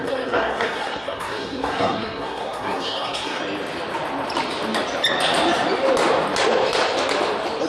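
Table-tennis balls clicking off bats and tables in quick rallies, the clicks thickest from about four and a half to seven seconds in, over background voices echoing in a large hall.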